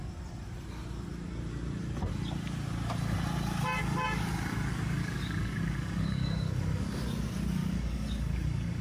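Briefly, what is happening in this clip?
Geely Okavango power tailgate: a sharp clunk as the latch releases.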